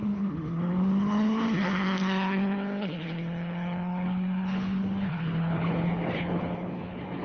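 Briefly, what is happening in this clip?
Rally cars at full throttle on a gravel stage, the engine note climbing and dropping in steps as the driver shifts up through the gears.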